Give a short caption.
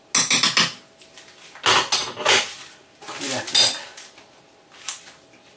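Kitchen handling noises.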